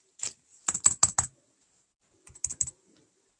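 Computer keyboard typing, a few short runs of quick key clicks with pauses between them.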